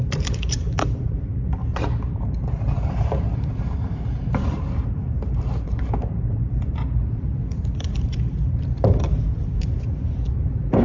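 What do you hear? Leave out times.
Tarot cards being handled, shuffled and set down, giving scattered small clicks, taps and scrapes.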